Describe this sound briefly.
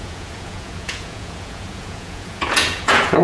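Hand tools working the steel crash bar's mounting bolts on a motorcycle as they are tightened.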